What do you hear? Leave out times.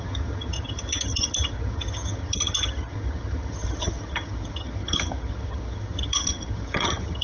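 Wooden lace bobbins clicking and clinking against each other in scattered clusters as they are handled and crossed.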